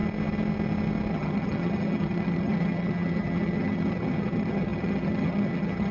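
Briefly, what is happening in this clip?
Steady drone of a helicopter's engine and rotors, heard from on board, with a constant low hum and a faint high whine.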